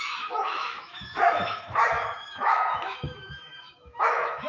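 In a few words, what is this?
dog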